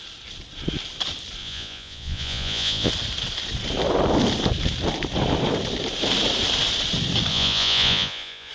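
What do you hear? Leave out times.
Skis carving down a groomed slope: the hiss of the edges on the snow swells and fades with each turn.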